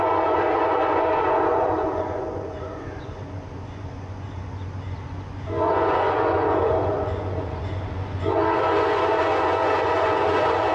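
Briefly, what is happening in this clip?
Freight train led by three GE C40-8 diesel locomotives sounding its multi-chime air horn for a grade crossing: a long blast, a shorter one.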